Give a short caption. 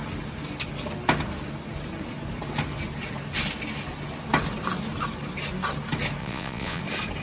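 Baby capybara chewing cabbage leaves.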